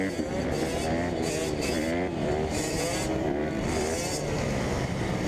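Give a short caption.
Dirt bike engine close to the microphone, revving up and down again and again as it is ridden, with other dirt bikes and ATVs running nearby.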